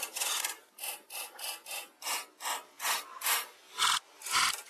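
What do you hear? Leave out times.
Wooden poles and branches being handled and fitted by hand.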